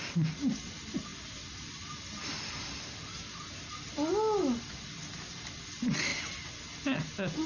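A young child's brief hums and murmurs while eating, over a steady hiss, with a light click about two thirds of the way through.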